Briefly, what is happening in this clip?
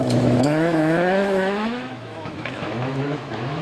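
Rally car engine revving hard, its pitch climbing and dropping again and again through gear changes and lifts off the throttle.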